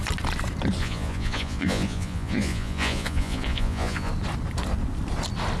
Wildschweine über der Tropfsteinhöhle Wiehl, die mit den Rüsseln wühlen und grunzen.
Wild pigs over the stalactite cave Wiehl, they dig with the trunks and grunt.
25 July 2014, 14:00